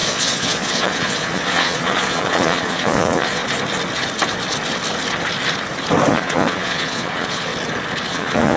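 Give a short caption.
A few faint taps.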